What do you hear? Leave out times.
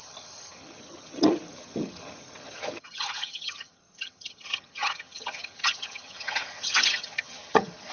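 Wet slaps, scrapes and small clicks of bare hands mixing and spreading cement mortar, dense after a quieter start.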